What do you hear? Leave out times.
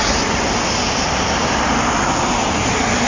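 City street traffic.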